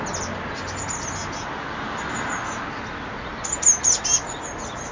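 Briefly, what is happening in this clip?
Blue tits calling.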